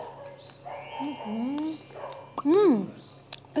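A dog whining, with a short rising-and-falling bark-like call near the three-second mark.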